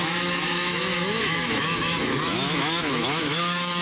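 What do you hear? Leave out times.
Several 1/5-scale RC trucks' small two-stroke petrol engines buzzing as they race, their pitches rising and falling as they rev and back off through the corners.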